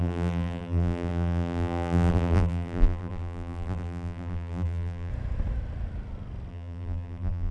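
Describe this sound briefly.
Honda CX500 V-twin motorcycle engine running under way, picked up by a tiny mini DV camera's built-in microphone along with wind rumble.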